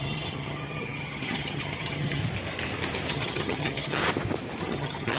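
Domestic pigeons in a loft flapping their wings in short spells now and then, the sharpest about four and five seconds in, with soft cooing.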